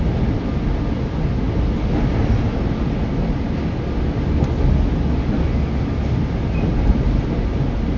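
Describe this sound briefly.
Steady running noise inside a JR West 115-series electric multiple unit's motor car (KuMoHa 115-1513): traction motors and wheels on the rails.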